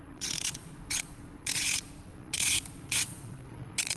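Nepros 3/8-inch locking flex-head ratchet being swung back and forth, its pawl clicking rapidly in six short runs, the last one longer, near the end. It sounds dry: by the owner's ear it could use a little grease.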